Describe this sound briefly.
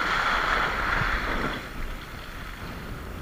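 Rush of wind and churning seawater at an action camera on a parasail rider.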